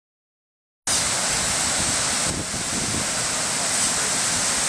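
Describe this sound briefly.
Steady rush of surf breaking on the shore, mixed with wind buffeting the microphone in an uneven low rumble.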